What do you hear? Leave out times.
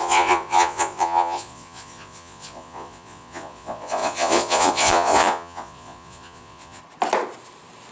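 A dog working a hard plastic puzzle toy: irregular clicks, taps and clatter as its nose and paws knock the board, pegs and drawers.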